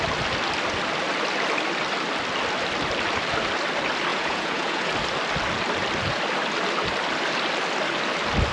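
Steady rush of a flowing stream, an even wash of water noise with no pauses, cutting off suddenly near the end.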